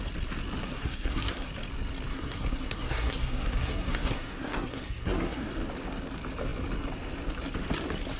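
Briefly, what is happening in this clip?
Mountain bike ridden fast down a rough trail: constant wind rush on the microphone with tyre noise and frequent knocks and rattles from the bike over the ground.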